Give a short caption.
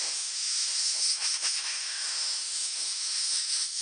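Compressed-air blow gun hissing, blowing sanding dust off a primed truck bed before tacking and priming.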